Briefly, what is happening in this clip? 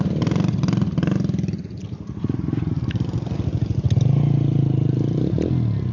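A vehicle's engine running on the move.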